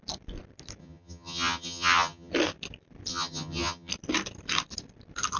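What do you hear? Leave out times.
Close-miked bites and chewing of crispy breaded fried chicken: the crust crunches and crackles in quick irregular bursts throughout.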